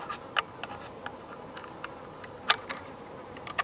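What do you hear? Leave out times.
Light metal clicks and scrapes as the detachable 5-round box magazine of a Stevens Model 56C .22 bolt-action rifle is handled and pushed into its magazine well.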